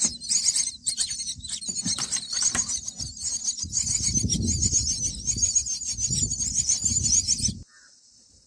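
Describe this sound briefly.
Common myna nestlings giving rapid, high-pitched begging calls while being fed.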